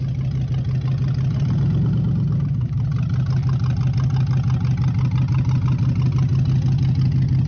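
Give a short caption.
Rat rod engines running loud and low as the cars roll slowly past at close range.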